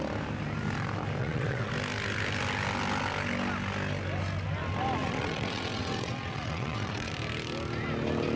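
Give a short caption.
Several ATV engines revving hard, rising and falling unevenly as the quads churn through deep mud.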